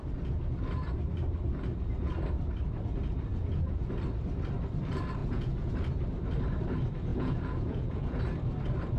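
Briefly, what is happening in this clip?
Fowler steam traction engine running under way.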